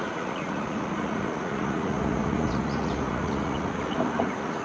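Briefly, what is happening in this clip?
Distant TRA E1000 push-pull electric train approaching: a faint, steady rumble with no rise in loudness. A few faint, short bird chirps come over it.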